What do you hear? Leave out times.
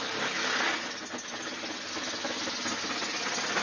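Corded electric drill driving a hole saw through the sheet-steel front guard of a Toyota Prado 90 to cut the snorkel hole.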